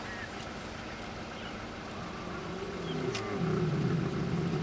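Lion growling: a low rumble that starts about two and a half seconds in and grows loudest near the end.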